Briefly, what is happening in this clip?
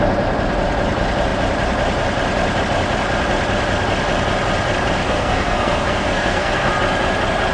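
1996 Freightliner FLD120 semi tractor's diesel engine idling steadily.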